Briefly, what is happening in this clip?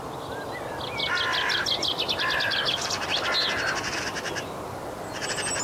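Hooded crows cawing.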